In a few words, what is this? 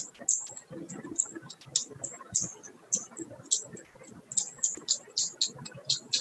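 clicking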